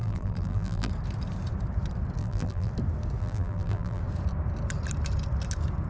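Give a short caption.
A steady low rumble with scattered small clicks and rattles of a spinning reel and tackle being handled.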